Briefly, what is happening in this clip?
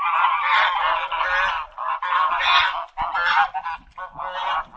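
A group of geese honking, many calls overlapping in busy bursts.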